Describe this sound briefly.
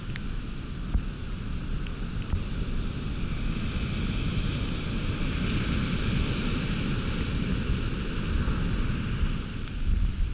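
Surf washing up a sandy beach, with wind buffeting the microphone.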